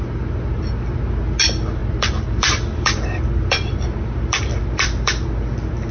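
Tableware clinking during a meal: about eight sharp clinks and taps over some four seconds, a few with a short bright ring.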